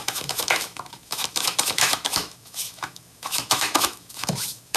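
Tarot deck being shuffled by hand: quick, irregular card clicks and slaps, pausing briefly a few times.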